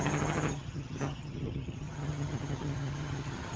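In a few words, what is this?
truck engine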